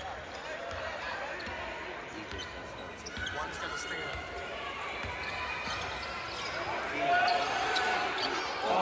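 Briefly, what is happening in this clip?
Basketball dribbled on a hardwood court in a large arena: repeated low thumps under a steady murmur of crowd voices.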